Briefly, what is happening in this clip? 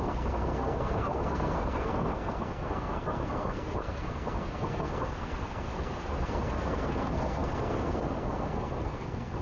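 Safari vehicle driving, a steady rumble of engine and road noise with wind buffeting the microphone.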